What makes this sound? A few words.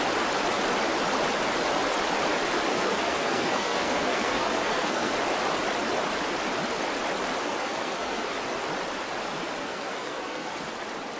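river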